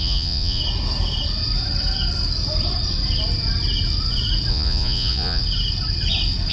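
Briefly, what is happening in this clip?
Insects calling.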